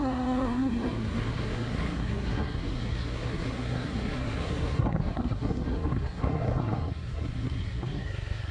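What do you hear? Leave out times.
Motor vehicle engine running steadily on the move, a constant low hum.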